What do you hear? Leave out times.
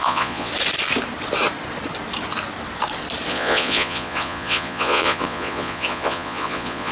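Biting and chewing a rice parcel wrapped in raw green leaves (dongbei fan bao).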